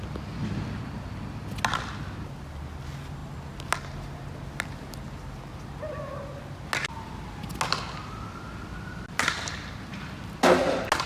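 Field hockey stick striking a hard hockey ball on artificial turf: a series of sharp cracks a second or two apart. The loudest two come near the end, each with a short ringing after it.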